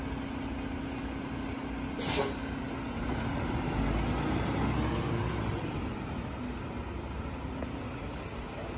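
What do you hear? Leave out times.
DSNY rear-loading garbage truck's engine running with a steady hum.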